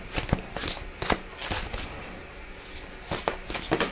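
A tarot deck being shuffled by hand: faint, irregular papery taps and slides of the cards against each other, a few a second.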